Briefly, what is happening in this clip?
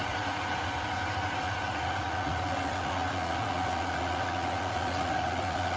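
Beko WTK104121A washing machine starting its final spin: a steady low hum with a constant motor whine over it as the drum turns the wet laundry, with the drain pump pumping out.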